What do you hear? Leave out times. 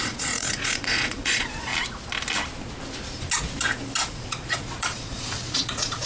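Young puppies giving short, high, falling squeaks and whines over a busy patter of clicks and scratches from the puppies moving about on the whelping-box bedding.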